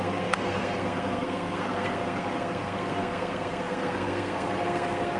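Metal loaf tin being set onto the low wire rack of a preheated convection microwave oven: one sharp clink about half a second in, over a steady fan hum.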